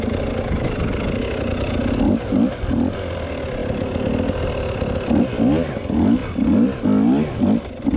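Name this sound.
dirt bike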